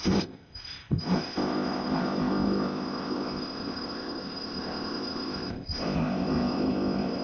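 Cordless drill turning a 3.5-inch Lenox hole saw in reverse against the steel floor of a pickup bed to score a groove before cutting forward. It gives a couple of short trigger pulls, then runs steadily with a high whine, broken by a brief stop about five and a half seconds in.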